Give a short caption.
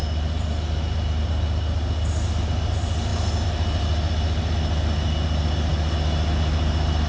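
WDP4D diesel locomotive's EMD two-stroke engine approaching with a deep, steady rumble that slowly grows louder as the train draws in, with a few faint short high-pitched squeals over it.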